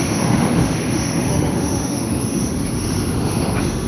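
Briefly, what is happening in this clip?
Outdoor insect chorus: a steady high-pitched trill, with a faster pulsing buzz just below it, over a low rumble.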